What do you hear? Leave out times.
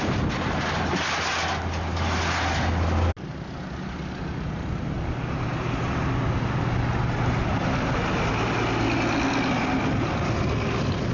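Heavy diesel trucks passing one after another on a highway, engines running over tyre and road noise.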